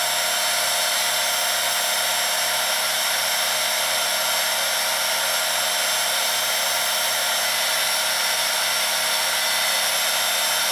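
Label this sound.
belt sharpener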